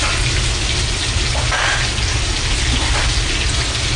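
Mahi mahi fillets sizzling steadily as they pan-fry in olive oil and garlic, with one short sharper noise about two seconds in.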